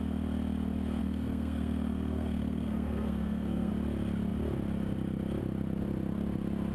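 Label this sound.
ATV engine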